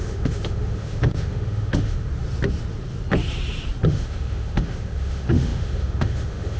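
Footsteps of a person walking at an even pace, about one step every three quarters of a second, over a steady low rumble.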